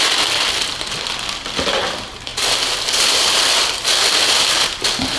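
Packaging crinkling and rustling in the hands as a clutch is unwrapped: a clear plastic bag and tissue wrapping paper, in several uneven bursts.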